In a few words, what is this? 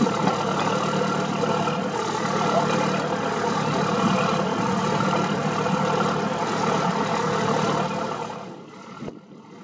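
engine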